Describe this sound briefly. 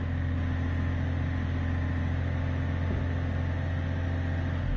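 A mini excavator's engine runs steadily.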